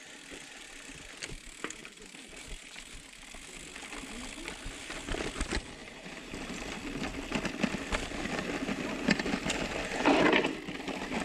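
Mountain bike rolling along a dirt trail: knobby tyres on soil and the bike's frame and parts rattling and clicking over bumps, getting louder from about halfway as the ground gets rougher or the speed picks up, with a brief louder burst about nine and a half seconds in.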